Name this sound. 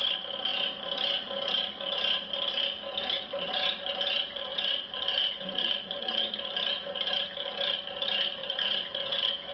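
magnetic stirrer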